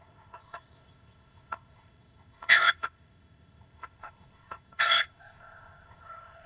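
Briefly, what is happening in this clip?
A red junglefowl hen cackling to call the rooster.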